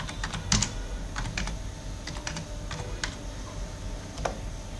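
Computer keyboard being typed on: irregular key clicks, a few in quick succession and then short pauses.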